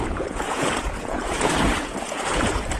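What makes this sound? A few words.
wading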